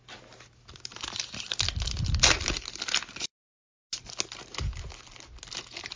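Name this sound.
card pack wrapper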